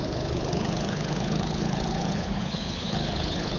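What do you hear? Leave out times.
Rental go-kart's small engine running hard, heard close from the driver's seat, its revs rising and falling several times as it drives through the corners.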